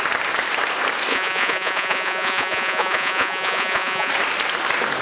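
Audience applauding, many hands clapping in a steady, dense wash.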